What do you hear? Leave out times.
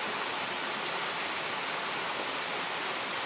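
Waterfall of many thin streams falling from a mossy overhang and splashing into a pool, making a steady, even hiss of falling water.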